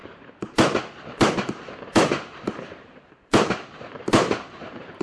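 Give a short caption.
Klasek 'Fireworks show 300' cake, a 300-shot, 25 mm calibre consumer fireworks battery, firing shot after shot.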